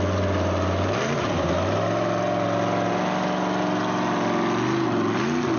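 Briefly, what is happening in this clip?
Big-tire lifted mud trucks' engines revving hard as they push through deep mud and water.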